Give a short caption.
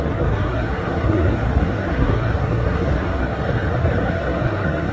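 Motorcycle cruising at a steady speed: wind rushing over the microphone with the engine running underneath, an even, unbroken noise.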